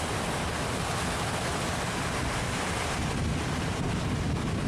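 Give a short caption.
Ocean surf breaking and rushing in a steady wash of noise, with wind buffeting the microphone.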